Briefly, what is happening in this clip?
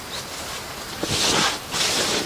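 Tent fabric rustling as an inner-tent panel is handled.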